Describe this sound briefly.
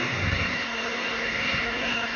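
Electric hand mixer switched on.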